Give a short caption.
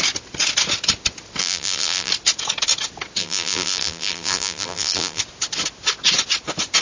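Small plastic LEGO bricks clicking, tapping and rattling on a tabletop as they are sorted and snapped together.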